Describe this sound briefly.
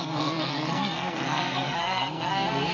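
Several 1/5-scale RC Baja trucks' small two-stroke petrol engines revving as they race round a dirt track, overlapping engine notes rising and falling as each driver throttles up and lifts off.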